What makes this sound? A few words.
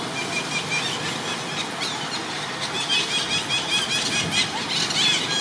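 animal calls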